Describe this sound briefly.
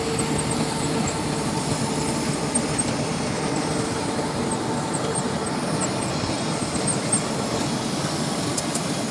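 Steady engine and road noise of a large vehicle, heard from inside its cab while it drives along at an even pace.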